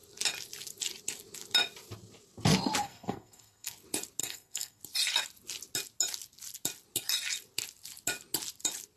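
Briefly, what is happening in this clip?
Steamed squash being mashed with a metal fork in a bowl: irregular clinks and taps of the fork against the bowl.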